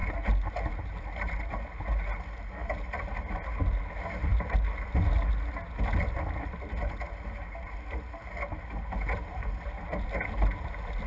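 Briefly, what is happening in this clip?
Wind buffeting the microphone and water rushing and splashing off the hulls of a NACRA F18 catamaran sailing fast. It is a loud, gusty rumble that surges unevenly.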